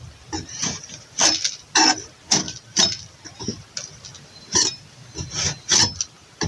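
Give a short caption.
Scraping and picking at a termite-infested wooden wall board with a small metal tool.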